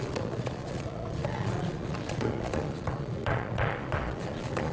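Pencil stirring thick, sticky glue-and-lotion slime in a bowl: irregular clicks and taps of the pencil against the bowl, with a few louder strokes about two and a half to four seconds in.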